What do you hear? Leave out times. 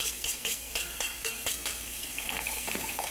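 Littleneck clams, mussels, shrimp and scallops sizzling in olive oil in a sauté pan.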